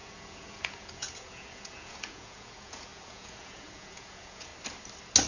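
Scattered light clicks and taps as a filament spool's packaging is handled, then a short, loud crinkle of plastic wrapping near the end as it is opened.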